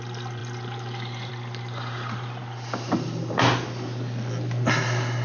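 LG Prime front-load washing machine in its final rinse: water trickling over a steady low hum. A single sharp click, the loudest sound, comes a little past halfway through.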